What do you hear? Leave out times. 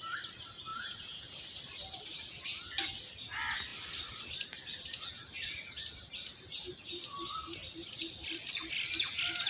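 A chorus of many small birds chirping and calling at once, in a mix of short chirps and whistled notes.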